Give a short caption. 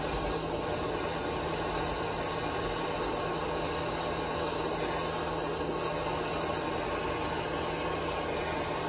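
Handheld propane torch burning with a steady hiss as it heats a copper-to-stainless joint for soft soldering.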